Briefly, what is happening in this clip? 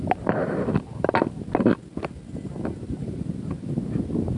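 Rubbing and knocking of a phone microphone pressed against skin and clothing as the wearer moves, irregular sharp knocks over a low rumble, with indistinct voices.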